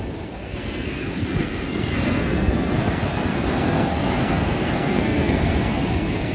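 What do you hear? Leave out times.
Sea surf breaking on a pebble beach.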